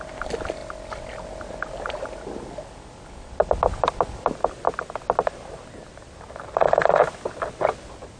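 Handling noise picked up on the hull of a Kyosho Wave Master RC boat as it is carried and set into the water. A faint steady tone at first gives way to a quick run of knocks and clicks, then a brief splash-like rush about six and a half seconds in as the hull goes into the water.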